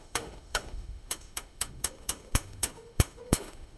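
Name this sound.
clicking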